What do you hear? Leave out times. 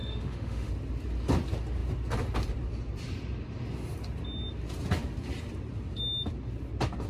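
Cardboard packages knocking and thudding as they are loaded and stacked in a trailer, over a steady low rumble of warehouse machinery.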